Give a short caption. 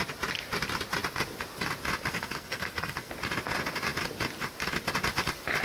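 Consumer fireworks batteries firing.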